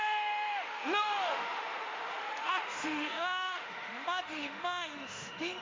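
A man's drawn-out excited cry about a second long, then more short excited shouted exclamations over steady stadium noise, as a close-range chance is missed and saved.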